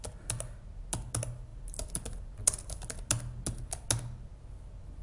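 Typing on a computer keyboard: irregular keystrokes clicking at an uneven pace, growing sparse near the end.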